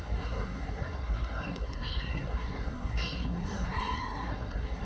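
Flock of waterbirds calling on a lake: scattered short, harsh calls, the loudest a single downward-falling call about four seconds in, over a low steady rumble.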